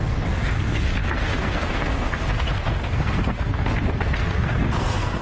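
Mountain bike riding fast down a dirt trail: loud wind rush on the microphone over tyres rolling across dirt and leaf litter. The sound changes abruptly about a second before the end.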